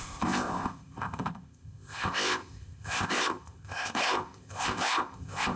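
A large kitchen knife slicing a tomato on a plastic cutting board: a series of rasping strokes, about one a second, as the blade draws through the tomato and scrapes the board.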